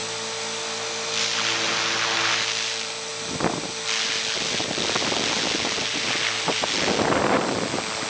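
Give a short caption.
Align T-Rex 450 Sport electric RC helicopter in flight, heard from the camera it carries: a steady high motor whine and rotor hum, with a rushing noise that swells and fades several times.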